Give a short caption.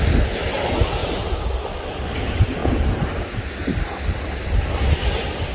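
Small waves washing onto the beach in a steady surf, with wind gusting over the microphone.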